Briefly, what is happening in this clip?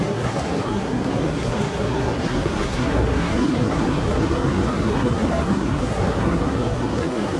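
Motor yachts running past at cruising speed: a steady rush of engine noise and wake on the water, with wind buffeting the microphone.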